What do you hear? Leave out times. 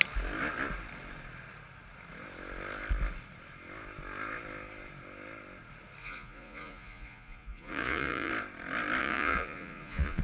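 Dirt bike engine heard from the bike's own camera while racing, revving up and down repeatedly as it accelerates and backs off.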